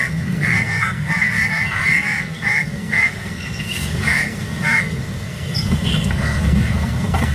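Young palm squirrels giving short, high chirps at irregular intervals, over a low rumble that grows louder in the second half.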